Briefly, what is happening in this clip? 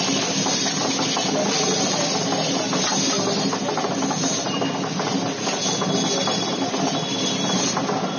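Besan chilla batter sizzling on a hot tawa over a gas burner, with a steel ladle scraping and pressing as the batter is spread.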